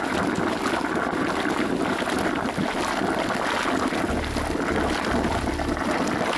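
Hot-spring vent boiling hard, a continuous dense crackling churn of bubbling and splashing water. Wind rumble on the microphone joins about four seconds in.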